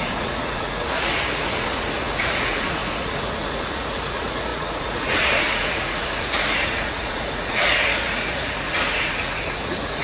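Krauss-built 0-8-0 tank steam locomotive No. 92.2271 (1919) starting its train slowly. It gives exhaust chuffs roughly a second apart, which grow stronger from about halfway, over a steady hiss of escaping steam.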